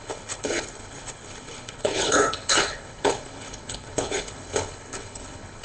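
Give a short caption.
Metal spoon scraping and clinking against a metal pot while stirring a tempering of dried red chillies, garlic and dals in hot oil, with a light sizzle of the frying underneath.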